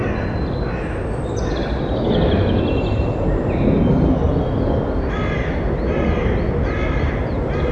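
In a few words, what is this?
bird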